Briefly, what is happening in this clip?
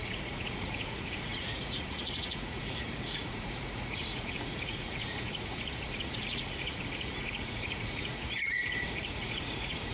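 Steady high insect drone over a natural outdoor background.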